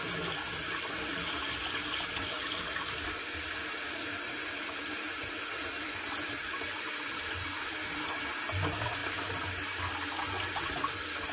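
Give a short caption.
Kitchen tap running a steady stream into a stainless-steel sink as dishes and cutlery are rinsed under it.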